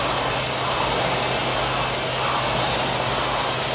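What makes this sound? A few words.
rowing machine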